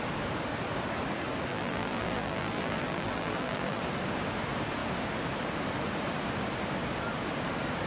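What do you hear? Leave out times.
River rapids rushing over rocks: whitewater making a loud, steady, unbroken rush.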